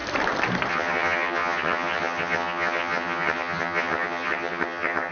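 Audience applauding: many hands clapping, starting right away and dying out near the end.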